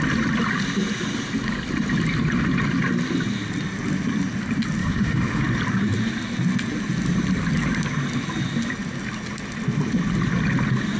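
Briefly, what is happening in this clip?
A scuba diver's regulator breathing, heard underwater through a camera housing.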